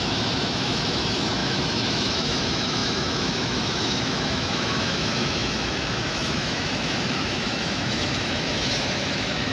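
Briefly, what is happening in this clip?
Freight train of tank wagons rolling steadily past, a continuous rumble of wheels on rail.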